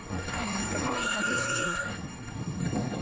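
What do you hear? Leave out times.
Tipper truck's engine running as its raised body dumps a load of soil and rubble.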